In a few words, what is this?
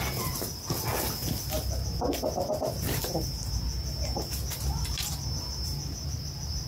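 chicken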